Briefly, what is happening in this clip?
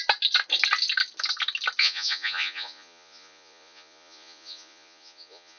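Chopped shallots and chillies sizzling and crackling in hot oil in a steel wok, stirred with a metal ladle that scrapes and taps the wok.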